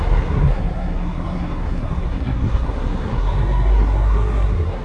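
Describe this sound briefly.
Car driving through city streets: a steady low rumble of engine and road noise, with louder swells of passing traffic a few times.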